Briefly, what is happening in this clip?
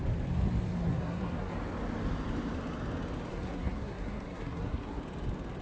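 Riding noise from a bicycle ride picked up by a camera on the rider.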